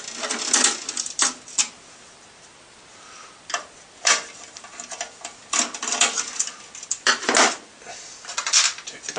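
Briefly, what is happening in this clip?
Scattered clicks, taps and light metallic scrapes of a screwdriver and hands working on an SGI Octane's sheet-metal card cage as the screws of its backplane connector board are taken out. The clicks come irregularly.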